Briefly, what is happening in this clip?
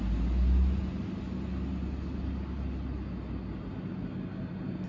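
Low rumble over a steady hum.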